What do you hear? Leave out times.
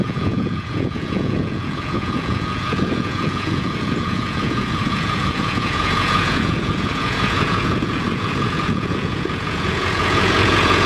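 The 7.3L V8 turbo diesel engine of a 2000 Ford F250 Super Duty idling steadily. The seller lists this engine as running rough.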